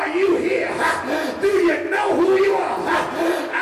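A preacher's amplified voice shouting in a sung, chanted cadence (the 'whooping' style of Black Pentecostal preaching), each phrase rising and falling in pitch, too tuneful for the speech recogniser to take down.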